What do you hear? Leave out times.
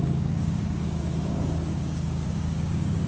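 Steady low hum of a running motor.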